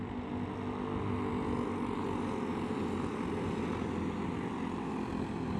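A pack of racing motorcycles passing at speed, their engines running loud together and swelling about a second or two in.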